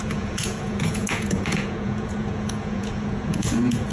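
Irregular light taps and clicks of die-cut cardstock frame pieces being handled and set down on a paper layout, with a few sharper taps about half a second in, just past a second, and near the end.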